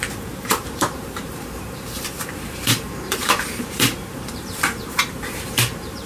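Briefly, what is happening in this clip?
Tarot cards being handled and snapped down from the deck onto the spread: a series of irregular sharp clicks.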